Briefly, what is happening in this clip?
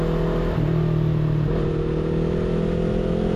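Yamaha R3's 321 cc parallel-twin engine running while riding, its pitch climbing and dropping back several times as the revs change.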